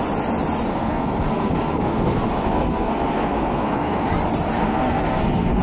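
Wind rushing over the microphone, over a steady high-pitched hiss.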